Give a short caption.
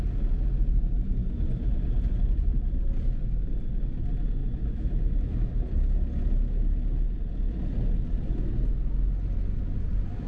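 Diesel engine of a Mercedes-Benz MB-trac tractor running steadily, its note shifting a little in pitch a few times.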